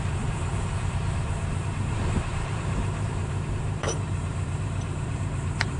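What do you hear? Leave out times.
A truck engine idling steadily. Light metallic clicks from tools and fittings being handled come on top.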